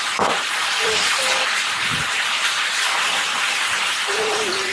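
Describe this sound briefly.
Steady faint hiss with a few light clicks.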